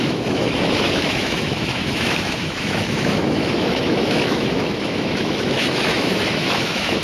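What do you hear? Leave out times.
Water rushing and splashing at the bow of a Stewart 34 sailing yacht under way, with gusts of wind buffeting the microphone; the rush swells and eases slightly as the bow works through the waves.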